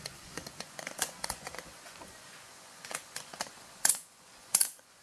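Irregular light clicks and taps from small parts being handled and fitted inside an opened 2011 MacBook Pro, with a few sharper clicks in the second half.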